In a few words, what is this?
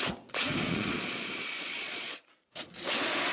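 power drill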